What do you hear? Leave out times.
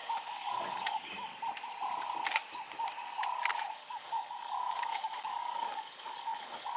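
Ambient bush sound: a steady high-pitched chirring chorus that warbles and pulses, with a few scattered sharp clicks and rustles.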